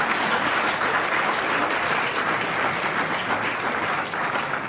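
A theatre audience applauding, dense and steady.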